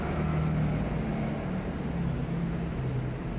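Low, steady rumble of road traffic, a motor vehicle's engine running.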